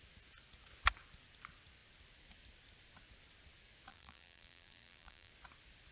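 Scattered faint clicks of a computer mouse as objects are placed and resized, with one louder click about half a second in.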